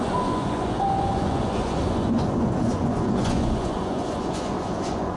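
Commuter train standing at a station platform with a steady background hum. A two-note chime falling in pitch sounds near the start, and a single sharp thump comes about three and a half seconds in.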